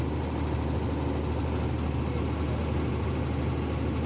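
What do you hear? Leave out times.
Generator engine running steadily at a constant speed, a loud low hum under a broad engine clatter.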